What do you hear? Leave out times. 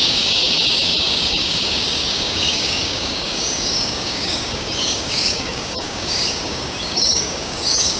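Small birds call with short, high chirps, and early on one gives a run of evenly spaced notes.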